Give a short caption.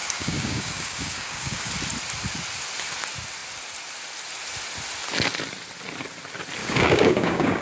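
Heavy rain falling steadily.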